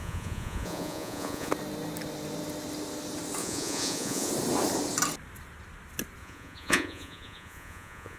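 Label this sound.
linkage rod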